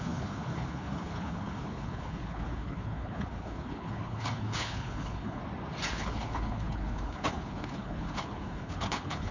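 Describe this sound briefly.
Steady rumble of road traffic.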